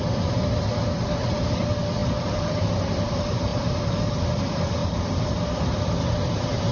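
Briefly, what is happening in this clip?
Airliner cabin noise in flight: a steady rush of engine and airflow with a constant low rumble and one steady hum-like tone held throughout.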